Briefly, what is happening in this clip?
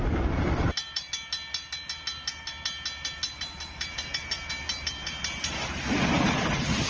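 Diesel locomotive ploughing through deep snow, a loud steady rumble.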